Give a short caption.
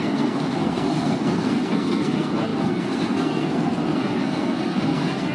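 A spinning carnival ride running, its cars going round with a steady rumbling clatter.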